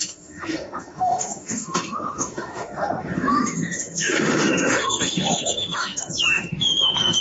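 Small birds chirping, with a run of quick repeated whistled notes near the end. About four seconds in there is a short rustling crunch, the loudest sound.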